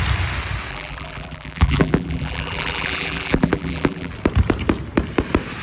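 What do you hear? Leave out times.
Fireworks display: shells bursting in a fast, uneven run of sharp bangs and crackles.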